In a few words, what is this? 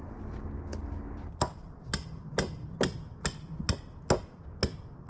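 hammer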